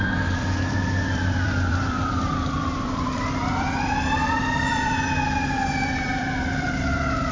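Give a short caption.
Several emergency vehicle sirens wailing at once, their pitches rising and falling slowly and overlapping each other, over a steady low drone.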